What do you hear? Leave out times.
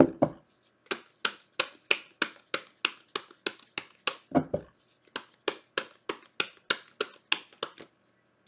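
Tarot cards being shuffled by hand.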